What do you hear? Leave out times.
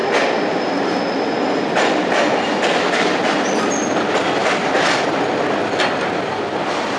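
A rake of passenger coaches rolls slowly past with a steady rumble.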